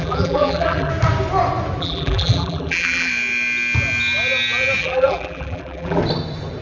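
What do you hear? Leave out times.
Basketball game in a large echoing gym: balls bouncing, sneakers squeaking and players and spectators shouting.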